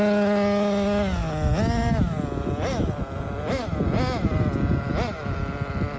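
LRP S8 Rebel 1/8-scale nitro buggy's glow engine idling steadily, then, about one and a half seconds in, pulling away on short throttle blips, the revs rising and falling about once a second and fading as it moves off. It is on light throttle during break-in.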